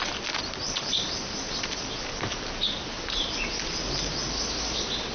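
Rainforest ambience: a faint steady hiss with scattered sharp clicks and crackles, and a few short high chirps from birds or insects.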